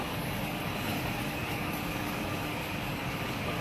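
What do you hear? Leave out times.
DBZS label finishing machine with silkscreen and hot foil units running: a steady mechanical whir of rollers and drives with a faint constant tone.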